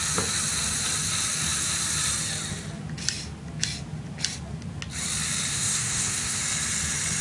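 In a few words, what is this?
toy motor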